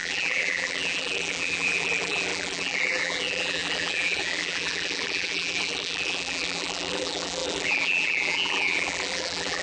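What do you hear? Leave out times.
Tropical forest ambience of birds calling.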